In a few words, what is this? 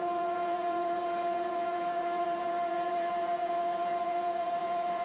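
single facer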